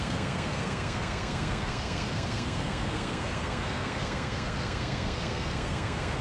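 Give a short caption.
Aeroprakt A22 light aircraft heard from a camera under its wing during its landing roll on the runway: a steady rush of wind noise on the microphone mixed with the engine and propeller.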